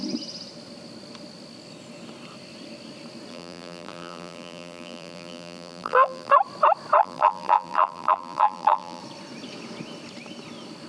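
Male eastern wild turkey gobbling once, loud and close, about halfway through: a quick rattling run of about ten notes lasting close to three seconds.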